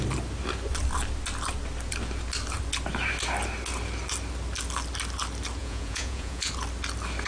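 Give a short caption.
A person eating tangsuyuk and jjamppong.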